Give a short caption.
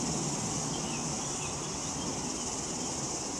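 Steady waterfront ambience: wind on the microphone and a low engine hum, under a constant high hiss.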